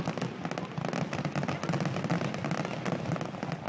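Aerial fireworks bursting in a dense barrage: many sharp bangs and crackles following one another in quick succession without a break.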